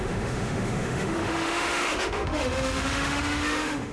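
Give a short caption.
Nissan GT-R R35's twin-turbo V6 through an Armytrix exhaust.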